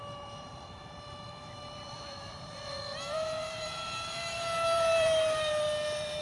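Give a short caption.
Electric ducted fan of a 50mm EDF radio-control F-22 Raptor model in flight, a steady high-pitched whine.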